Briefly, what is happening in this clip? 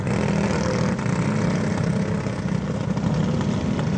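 Engines of small winged dirt-track racing cars running as they lap a dirt oval: a steady buzz that rises and falls with the throttle, with a few brief knocks.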